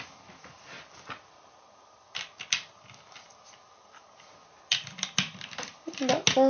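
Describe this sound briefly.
Lego bricks clicking and snapping onto a small plastic model.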